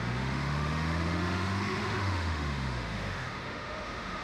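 Off-road 4x4's engine revving up over about two seconds, then dropping back down.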